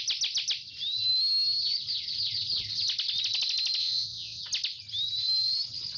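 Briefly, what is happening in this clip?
Caged bar-winged prinia (ciblek kristal) singing without pause. It pours out fast, rattling trills.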